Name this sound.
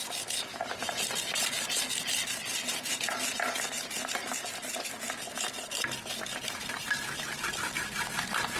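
clay pot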